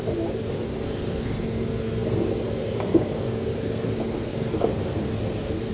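Steady hum of a boat's engine over a hiss of wind and sea, with a few faint clicks and a sharp tap about two and a half seconds in.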